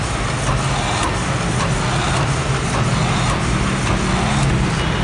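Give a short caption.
Epson L1300 inkjet printer printing: the print-head carriage shuttles back and forth over a steady motor hum, with many short mechanical clicks from the paper feed and carriage.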